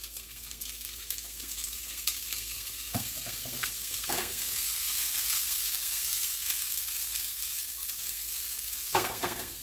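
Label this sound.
frying pan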